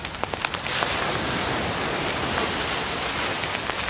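A steady rushing noise with scattered crackles and pops, starting abruptly out of silence as the opening texture of an instrumental post-rock track.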